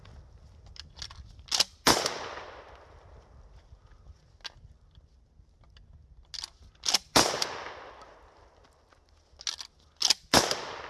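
Three pump-action shotgun shots, about five and then three seconds apart, each with a long echoing tail. Sharp clicks and clacks come just before each shot.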